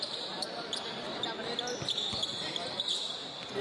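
Ambience of an indoor basketball game: a steady murmur of crowd chatter in a large hall, with the ball bouncing and scattered sharp taps from play on the court.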